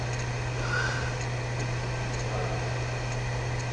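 Steady low hum over an even hiss: the background noise of the lecture room's recording, with no one speaking.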